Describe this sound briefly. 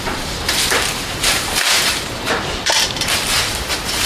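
Scattered crunches and sharp cracks of dry twigs and leaves being handled or trodden on.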